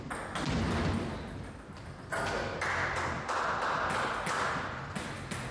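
Table tennis rally: the ball clicks sharply off the bats and the table, about two hits a second, each with a short echo. A heavy thump about half a second in is the loudest sound.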